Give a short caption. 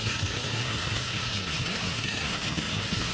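Toyota MR-S's 1ZZ-FED 1.8-litre four-cylinder engine, stock intake and exhaust, running hard at high revs, heard from the open cockpit under loud wind rush.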